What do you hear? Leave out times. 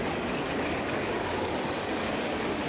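Freight train of open-top hopper cars rolling past close by: a steady rumble and clatter of steel wheels on the rails.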